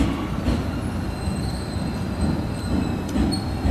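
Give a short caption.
885-series electric limited express train rolling slowly into a station platform.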